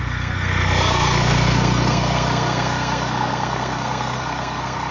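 Motorcycle engine running at low speed. It swells louder about a second in, then eases off.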